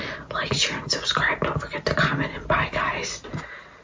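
A young woman whispering, stopping about three and a half seconds in.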